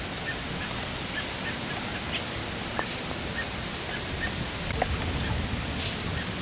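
Steady heavy rain falling, an even hiss, with scattered short high-pitched ticks and a few sharp taps through it.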